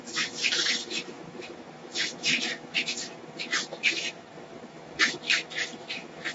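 Kittens clawing and pawing at a cloth toy on a fleece rug: faint, short scratching and rustling sounds in irregular clusters.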